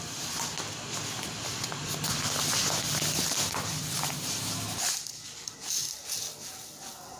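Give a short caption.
Plastic food packet crinkling and rustling as it is handled.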